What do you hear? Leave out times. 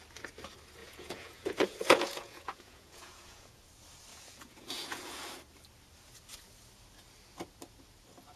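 Hard resin orgonite pucks being handled: scattered clicks and knocks as they are popped out of a metal muffin tin and set down on wooden boards, with a few short scrapes.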